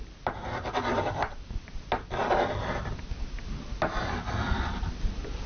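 Pencil scratching across a plastic-laminated wooden tray in short drawn strokes, with a sharp tick about every two seconds.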